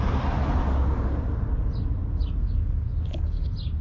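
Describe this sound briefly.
Steady road-traffic rumble.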